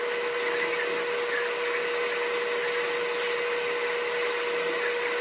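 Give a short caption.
A steady machine hum with one constant mid-pitched tone over a hiss, unchanging throughout.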